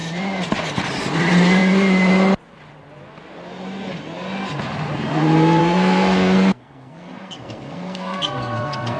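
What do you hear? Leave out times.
Turbocharged four-cylinder World Rally Cars on a snow stage, each engine approaching under hard acceleration and getting louder, the note stepping through gear changes. Four passes follow one another, each cut off suddenly, with a few sharp cracks.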